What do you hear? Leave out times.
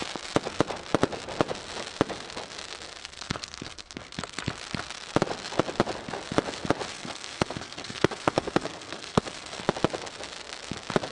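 Fireworks show: a dense, continuous run of launches, bangs and crackling bursts, beginning sharply with the first launch.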